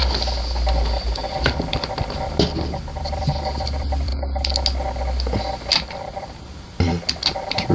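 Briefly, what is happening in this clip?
Irregular plastic clicks, knocks and scrapes from a screw being driven into an RC buggy's plastic chassis with a screwdriver while the car is handled, over a steady faint hum.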